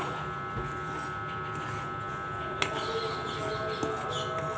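Spatula stirring and scraping gram flour as it dry-roasts in a metal kadai, over a steady background hum, with one sharp tap on the pan about three seconds in.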